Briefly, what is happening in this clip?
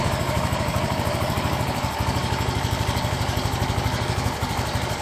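Yamaha Mio 125 scooter's single-cylinder fuel-injected engine idling with an even pulse. It is running normally after its throttle body and combustion chamber were cleaned.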